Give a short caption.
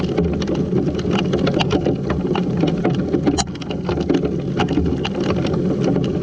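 Heavy rain and hail from a hailstorm pelting a GoPro and the wet wooden bench it sits on: a loud, steady rushing patter with many sharp ticks of stones and drops striking close by.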